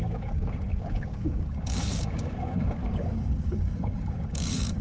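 Steady low rumble of a small fishing boat on choppy open water. Two short hissing bursts come about one and a half seconds in and again near the end.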